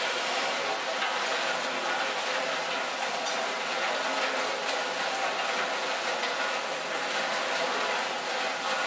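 Stainless-steel potato slicing machine running with a steady, dense mechanical clatter as it is fed potatoes for chips and strips.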